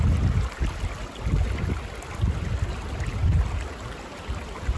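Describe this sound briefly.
Shallow river water running over stones, with irregular low rumbles throughout.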